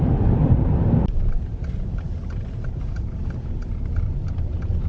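Car road noise heard from inside the cabin while driving: a steady low rumble that drops to a quieter level about a second in, with faint light ticks over it.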